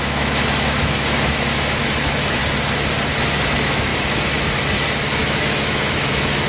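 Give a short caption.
John Deere tractor engine running steadily as the tractor drives along a gravel road, heard from the operator's seat, with an even drone that holds constant throughout.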